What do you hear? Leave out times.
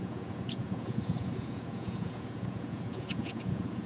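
Pencil scratching lengthwise along a model rocket body tube as guide lines are drawn against an aluminum angle.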